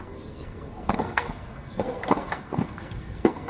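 Tennis rally on a clay court: a series of sharp racket hits on the ball and ball bounces, about one a second.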